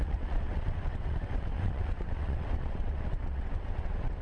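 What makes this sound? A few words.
car exhaust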